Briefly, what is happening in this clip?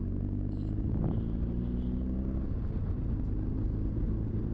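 Motorcycle engine running under way with heavy wind and road rumble.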